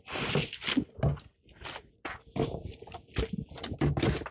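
Cardboard box and packing inserts being handled: scraping, rustling and knocking, with a few dull thunks, as the packed unit is pulled out, and plastic wrapping rustling near the end.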